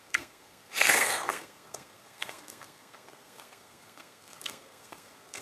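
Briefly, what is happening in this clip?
Mouth and breath sounds of a man eating rice and meat by hand.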